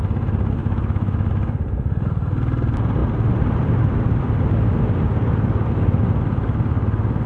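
Motorcycle engine running steadily at cruising speed, with steady wind and road rush over the microphone.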